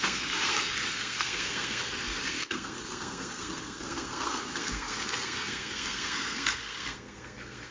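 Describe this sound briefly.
Small battery-powered light-up toy race cars whirring and rattling along a flexible plastic race track, with light clatter as the track and cars are handled.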